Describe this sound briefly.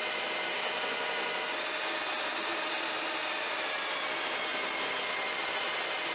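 Homemade drum sander running, its abrasive drum sanding down a thin guitar plate fed through by hand: a steady sanding hiss over the motor's whine.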